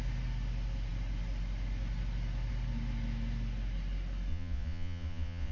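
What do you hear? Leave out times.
Heavy diesel dump truck running with a steady low drone, heard from inside a car.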